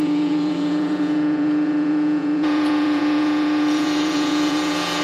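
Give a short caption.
Hydraulic press running with a steady motor hum as its ram presses cylinder sleeves into an aluminium Subaru EJ22 boxer engine case.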